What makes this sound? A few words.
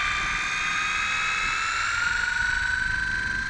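model aircraft motor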